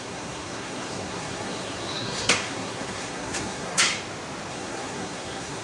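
A steady hiss of workshop background noise, broken by two sharp clicks about two and three and a half seconds in, and a fainter one between them, as metal parts on the lathe are handled.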